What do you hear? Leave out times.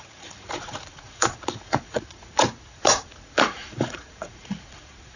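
Foam bead slime being squished and pressed by hand.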